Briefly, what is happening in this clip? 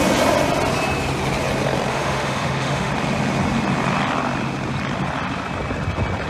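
Mi-2 helicopter passing low overhead.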